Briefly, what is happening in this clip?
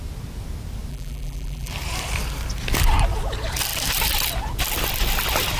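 Wind rumbling on the camera microphone.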